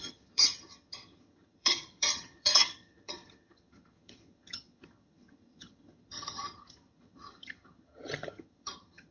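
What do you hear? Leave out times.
A person eating seaweed-soup ramyeon. Faint clicks of a metal spoon and chopsticks against a stainless steel pot come first.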